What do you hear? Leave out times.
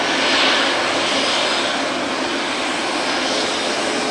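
Boeing 737-8 MAX's CFM LEAP-1B turbofan engines at taxi power as the airliner taxis past.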